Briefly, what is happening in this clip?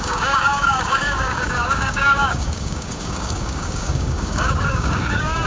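Bullock cart race passing close: a steady low rumble of engine and wind noise.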